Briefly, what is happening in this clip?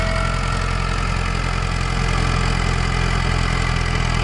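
Mahindra tractor's diesel engine idling with an even low pulse.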